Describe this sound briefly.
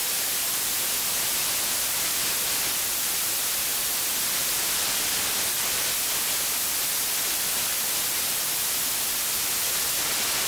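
Steady, loud hiss like static or white noise, high and even, with nothing else standing out from it.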